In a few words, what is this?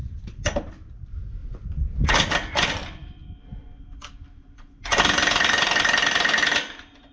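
impact wrench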